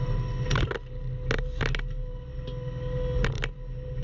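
Bobcat E10 mini excavator's diesel engine running steadily with a constant whine, while sharp knocks come in pairs: near the first second, around one and a half seconds in, and again about three and a half seconds in.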